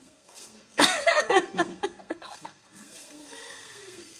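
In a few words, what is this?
frying food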